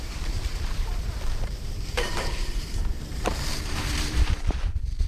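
Wind buffeting the microphone of a camera skiing fast over packed snow, with the hiss and scrape of skis on the snow and a few sharp clacks.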